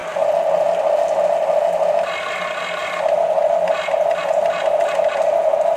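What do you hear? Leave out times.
Electric gear motors of a Huina radio-controlled toy excavator whining steadily as the boom and bucket arm move.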